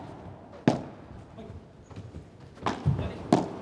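Padel rally: the ball being struck by rackets and bouncing off the court and glass walls. There is a sharp pop about a second in, then two more close together near the end, over low crowd noise.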